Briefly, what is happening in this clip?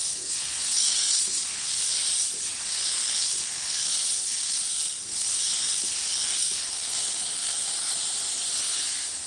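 Airbrush spraying paint: a hiss of compressed air through the nozzle.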